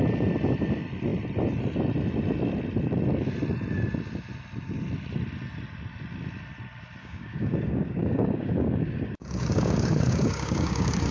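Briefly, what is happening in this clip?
Valmet 65 tractor's diesel engine running as it pulls a three-disc plough through soil.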